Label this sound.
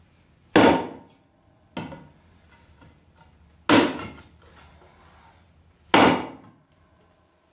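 hatchet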